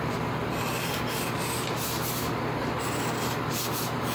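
Graphite pencil scratching and rubbing on paper in short irregular strokes as a car is sketched, against a steady low hum.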